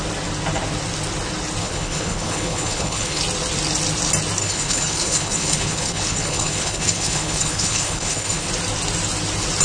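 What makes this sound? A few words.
frying fish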